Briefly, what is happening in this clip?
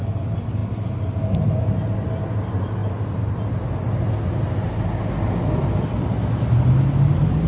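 2006 Mercury Grand Marquis V8 running in the engine bay with a steady low rumble.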